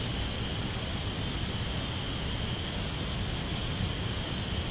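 Steady insect buzz from the swamp-side vegetation, over a low outdoor rumble, with a few brief high chirps.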